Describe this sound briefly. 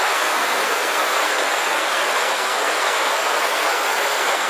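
Stream water rushing over a rocky riffle: a steady, unbroken rush of running water.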